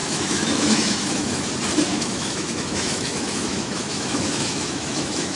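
Freight train boxcars rolling past at speed: a steady rumble of steel wheels on rail, with scattered clacks as wheels cross rail joints.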